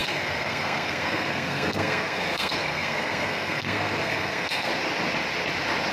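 Desoldering pump (solder sucker) clicking as it is cocked and fired to pull solder off a resistor's joints on a TV circuit board: about seven sharp clicks, some of them paired, over a steady hiss.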